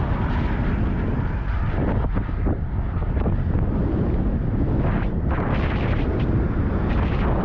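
Wind rushing over the microphone of a moving bicycle: a steady loud roar with gusts, over a low rumble.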